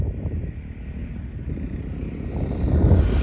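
Husqvarna Svartpilen 401 single-cylinder motorcycle with a LeoVince LV10 titanium slip-on exhaust riding past; its exhaust note swells to its loudest about three seconds in as it goes by. Wind buffets the microphone throughout.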